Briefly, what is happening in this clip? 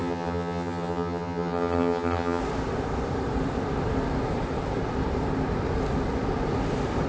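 Steady drone of a large ferry's engines and machinery, a constant low hum under a rushing noise.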